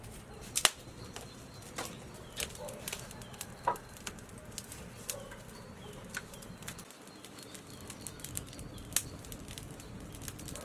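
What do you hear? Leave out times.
Farmyard poultry calling in short notes, with scattered sharp clicks, knocks and wing flaps.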